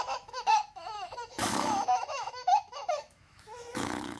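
A baby laughing in a run of short, high giggles, broken by a few louder breathy bursts of laughter.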